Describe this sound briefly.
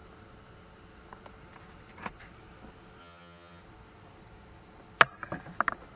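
Scattered clicks and knocks of cable plugs being handled and pushed into the input sockets of a portable power station.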